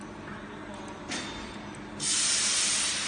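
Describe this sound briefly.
Pallet exchange table of a fiber laser cutting machine working: a few knocks.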